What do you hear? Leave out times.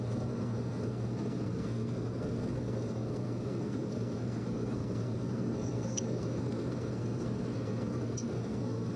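A steady low mechanical hum from running shop machinery, with a few faint light metal clicks as hand tools are handled.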